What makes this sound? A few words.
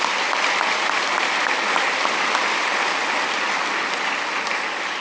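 applause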